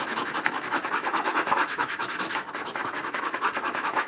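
A coin scratching the coating off a scratch-off lottery ticket: rapid back-and-forth rasping strokes, many a second, stopping just before the end.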